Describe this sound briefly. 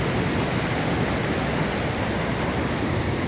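A fast mountain river rushing over rocks: a steady, unbroken noise of flowing water.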